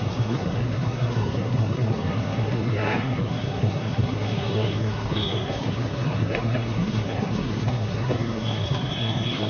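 Steady low rumble like street traffic, with the hiss of a batter-coated vada deep-frying in hot oil under it. A few brief high tones come through, the first about two and a half seconds in.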